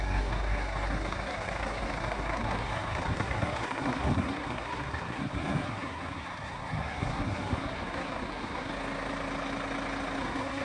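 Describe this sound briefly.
Iveco Stralis 440S50T tractor unit's Cursor 13 inline-six diesel engine idling steadily with a low, even rumble.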